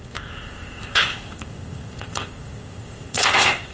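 Kitchen knife cutting candied sweet potato in a clear plastic takeaway tub, the blade knocking against the plastic: a sharp crack about a second in, a faint click, then a louder rattle of several knocks about three and a half seconds in.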